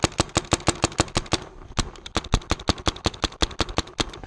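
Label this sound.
paintball marker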